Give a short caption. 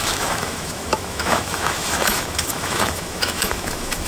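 A knife whittling a wooden stick: irregular, sharp clicks and short scrapes as the blade cuts into the wood.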